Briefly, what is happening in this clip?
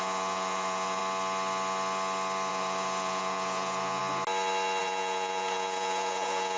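Gravity-feed air spray gun hissing as it sprays finish, over a steady machine hum.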